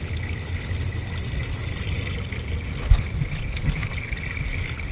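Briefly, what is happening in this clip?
Steady low rumble with a hiss over it, as heard through GoPro camera microphones.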